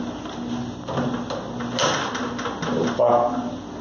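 Countertop electric oven door being pulled open, with one sharp click about halfway through as it unlatches.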